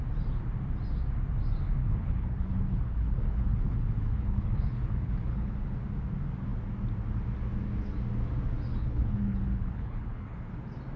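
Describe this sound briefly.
Steady low rumble with a faint hum in it, and short high chirps now and then.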